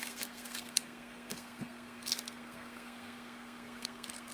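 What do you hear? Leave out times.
Baseball trading cards being handled and flipped through: scattered light clicks and rustles, most of them in the first two thirds, over a steady low hum.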